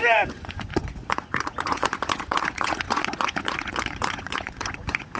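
A sledgehammer cracks down on a stone slab resting on a man's stomach, with a short shout right at the blow. About a second later a crowd breaks into clapping for several seconds, which fades near the end.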